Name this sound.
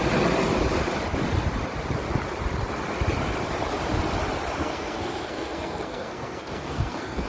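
sea waves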